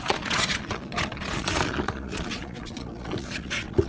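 Thin plastic crinkling and rustling in irregular bursts, from a disposable plastic glove and a plastic bag of chicken wings being handled, with a sharp tap about four seconds in.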